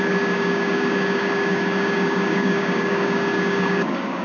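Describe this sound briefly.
Steady electrical hum and hiss of room background noise, with two steady tones held throughout.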